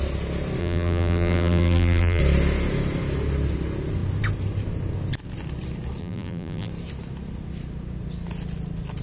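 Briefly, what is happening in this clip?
Roadside traffic running steadily.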